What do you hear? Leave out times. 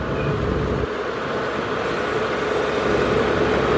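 Diesel crawler excavator running under load, with a steady hydraulic whine that drifts slightly in pitch as the boom and bucket move. A few brief knocks of the bucket against the dirt.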